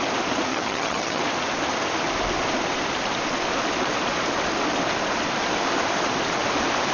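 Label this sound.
waterfall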